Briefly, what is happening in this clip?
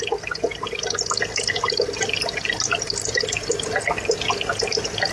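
Aquarium water trickling and bubbling.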